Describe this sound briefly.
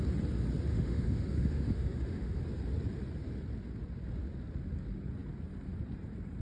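Wind rushing over the microphone of a handlebar-mounted phone on a sport motorcycle, with the engine running underneath.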